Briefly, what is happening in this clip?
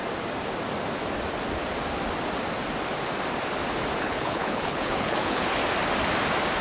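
Ocean surf breaking on a sandy beach.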